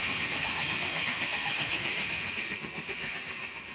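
A loaded coal freight train rolling past: a steady rush of wagon wheels on the rails, with a few sharper clacks about one and a half seconds in. The sound fades over the last second and a half as the end of the train goes by.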